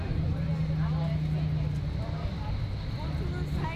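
Low, steady rumble of an idling vehicle engine, with people chatting over it.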